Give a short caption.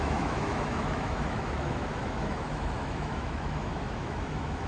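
Street traffic at a city intersection: cars and a truck passing with a steady engine and tyre noise.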